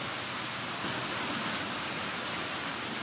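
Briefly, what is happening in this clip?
Steady loud rushing, hissing noise of shipboard machinery around a towed-sonar handling winch.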